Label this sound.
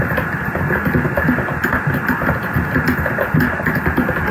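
clicks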